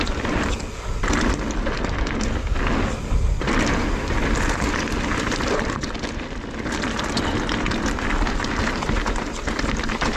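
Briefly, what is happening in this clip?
Mountain bike ridden fast down a rough, rocky trail: a constant rush of wind on the microphone and tyre noise, with frequent sharp clattering knocks as the bike rattles over rocks.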